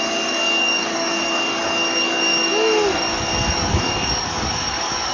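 Spear & Jackson 2200 W electric pressure washer running steadily: the water jet hisses on concrete paving over a constant pump-motor whine.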